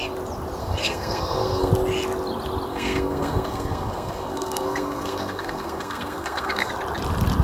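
Ducks calling around a pond over an outdoor background hum, with scattered short high calls and a rapid run of short high notes near the end. A low bump near the end.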